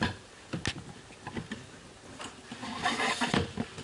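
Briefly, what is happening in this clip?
Irregular clicks, taps and light scraping of hard plastic laptop parts being handled.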